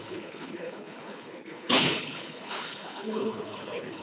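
A sharp loud bang about two seconds in, with a weaker bang just under a second later, over a murmur of background voices in a large, echoing room.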